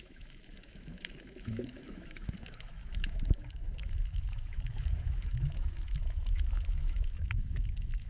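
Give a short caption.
Water rushing and bubbling heard underwater through a camera's waterproof housing as a snorkeler swims.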